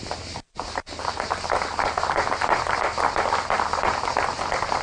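Scattered applause from an audience: sharp, irregular claps, several a second, beginning about a second in.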